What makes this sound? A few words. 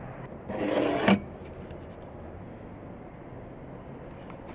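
scrape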